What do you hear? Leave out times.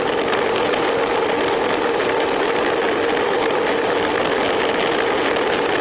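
Steady rush of wind over the microphone of a camera riding along with a road bicycle at racing speed, with a constant droning tone running through it.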